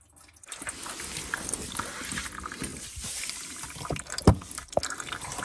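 Water trickling and dripping from a freshly cut copper pipe into a plastic tray, starting about half a second in. Two sharp knocks stand out, the louder one a little past halfway.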